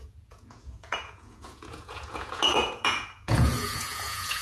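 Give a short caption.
A few light clinks and knocks as the shaving cup and brush are handled.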